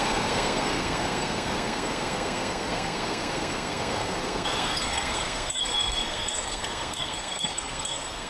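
Waterfall rushing steadily. About four and a half seconds in, a bear bell starts jingling, a high ringing tone renewed by small repeated strikes.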